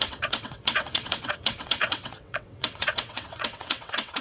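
Old manual typewriter being typed on: quick, irregular runs of key strikes, with a short pause about two and a half seconds in.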